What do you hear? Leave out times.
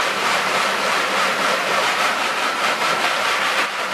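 Garden hose spray nozzle jetting water against the mesh of an emulsion-coated screen-printing screen, a steady hiss of spray as the unexposed, still-soft emulsion is washed out of the stencil.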